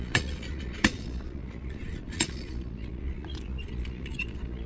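Sharp metallic clinks, three of them in the first two and a half seconds, then only faint small ticks.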